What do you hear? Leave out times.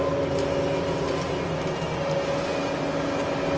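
Bobcat T770 compact track loader's diesel engine running steadily under load as the machine tracks over the ground and a hydraulic tree-puller claw rips a tree out by its roots. The drone is even throughout, with a few sharp clicks and cracks over it.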